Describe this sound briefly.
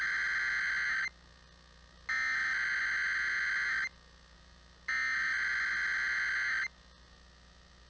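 Emergency Alert System SAME data bursts encoding a Required Weekly Test.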